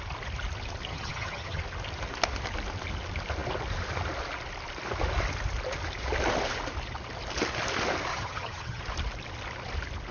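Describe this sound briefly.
Water running and trickling steadily in a koi pond, with a low rumble underneath.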